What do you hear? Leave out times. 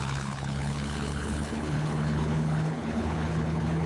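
Vintage farm tractor engines running as tractors drive along the road, a low, steady engine note that steps up and down in pitch.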